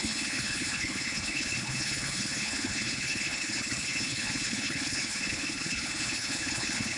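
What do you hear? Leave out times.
Sawmill band saw with a roller feed running steadily as boards are fed through it: an even machine hum with a steady high whine.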